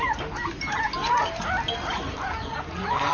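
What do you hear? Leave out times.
Animal calls: a run of short, high, arching chirps.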